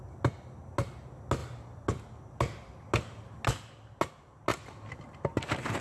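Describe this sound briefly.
A hatchet driven down through a stick of firewood by knocking its head with a piece of wood.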